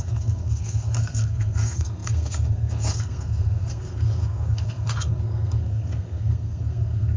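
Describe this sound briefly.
Small pieces of cardboard scraping and rustling against a metal clock dial as they are fitted in place by hand, in a few short scratchy touches. A steady low hum runs underneath.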